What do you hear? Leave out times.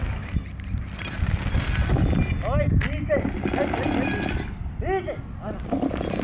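A person's voice calling out in short, repeated calls, several times across the stretch, over outdoor background noise.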